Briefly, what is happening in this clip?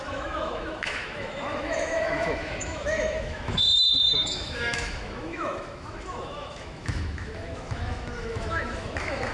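Basketball game in an echoing gym: a ball dribbling on the court, sneakers squeaking and players calling out.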